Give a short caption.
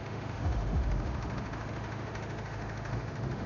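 Homemade sickle bar mower built on a John Deere LA115 lawn tractor running steadily: a small engine hum overlaid with the rapid, even clatter of the reciprocating cutter bar.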